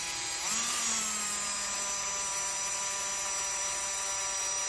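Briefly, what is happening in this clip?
Cordless drill drilling into the metal housing of a Telechron H clock rotor, pressed on lightly with a greased bit.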